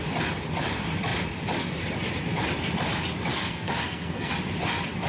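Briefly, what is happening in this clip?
Indian Railways goods train of open-top freight wagons rolling past at close range: a steady rumble with a regular clickety-clack as each wagon's wheels pass over the rail joints.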